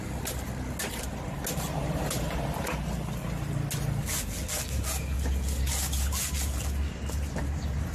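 Cleaver strokes shaving the husk off a young green coconut on a wooden chopping block: sharp knocks roughly every half second for the first few seconds, then softer, longer strokes, over a steady low engine rumble.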